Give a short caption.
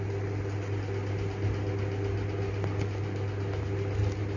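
Steady low mechanical hum, like a fan or motor running, with a few faint light ticks over it.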